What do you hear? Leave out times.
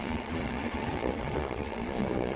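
Caterpillar backhoe loader's diesel engine running steadily while its bucket digs in a trench.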